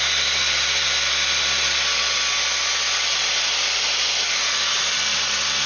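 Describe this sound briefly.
Rotary polisher running steadily while compounding car paint.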